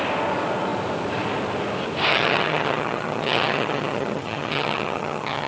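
Heavy steel-mill machinery as a red-hot ingot is tipped off the pot car onto the rolling-mill roller table: a continuous rough rumbling noise with about five louder surges, the loudest about two seconds in.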